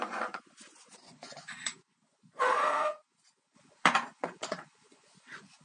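Handling noise of glass bottles and a plastic funnel being knocked and set down on a kitchen counter: scattered clicks, a half-second scrape about two and a half seconds in, and a sharp knock about four seconds in, the loudest.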